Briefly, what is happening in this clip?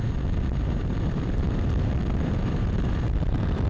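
Wind rushing over the FPV plane's onboard microphone, with the whine of its electric motor.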